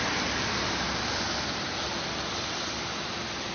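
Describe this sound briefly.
A car driving past on the rain-wet street.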